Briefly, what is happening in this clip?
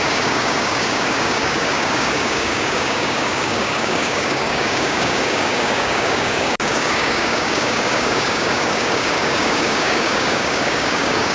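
Heavy rain pouring steadily onto corrugated tin roofs and standing water, a loud, even hiss.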